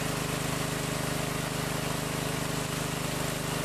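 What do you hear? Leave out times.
A small engine running steadily at an even speed.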